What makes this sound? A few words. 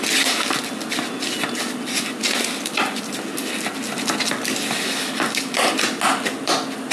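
spatula stirring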